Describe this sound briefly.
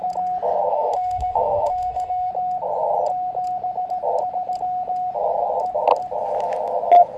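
Elecraft KX2 transceiver audio through a small speaker: Morse code (CW) keyed on and off in a rhythm of dots and dashes, a tone near 700 Hz with bands of receiver hiss.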